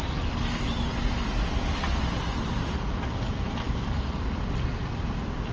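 A car being driven, with a steady low rumble of engine and road noise.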